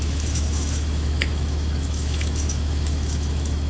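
Soft rustling with scattered light clicks as long box braids are handled and twisted up into a bun, over a steady low hum.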